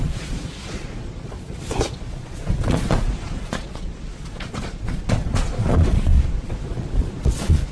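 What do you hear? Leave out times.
Scattered soft thumps and rustles of a cat pouncing on and batting at a toy on a carpet, with a handful of sharper knocks spread through.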